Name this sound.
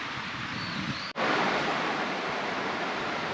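ambient noise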